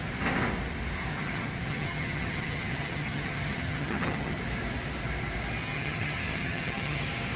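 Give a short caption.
Amada ENSIS 3015 AJ fiber laser cutting machine running, a steady mechanical rushing noise.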